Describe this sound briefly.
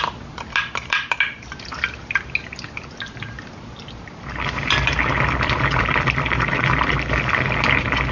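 Thick seasoning sauce and water poured over Spam and tofu in a pan.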